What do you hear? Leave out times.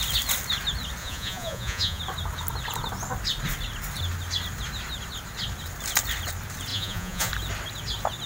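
Five-day-old Javanese kampung chicks peeping continuously in quick, high, short notes, with a few lower clucks from the mother hen and scattered ticks and rustles from scratching in dry leaves.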